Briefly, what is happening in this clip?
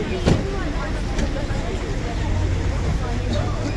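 Voices of a crowd talking over the steady low rumble of idling vehicles and road traffic.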